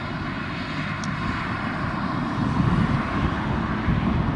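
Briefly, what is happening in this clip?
Distant steady roar of LMS Black Five steam locomotive 45212 working its train at speed, with no separate exhaust beats to be picked out.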